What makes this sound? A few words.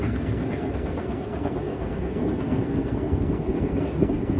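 steam train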